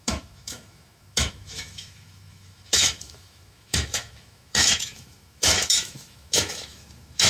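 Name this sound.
shovel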